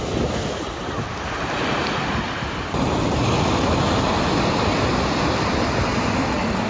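Small waves breaking and washing up a sandy beach: a steady rush of surf, a little louder from about two and a half seconds in.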